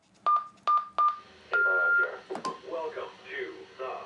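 Key beeps from a TYT TH-9800 mobile ham radio as a frequency is keyed in: a click, three short beeps in quick succession, then a longer beep a little higher in pitch and one more short beep. A low voice follows.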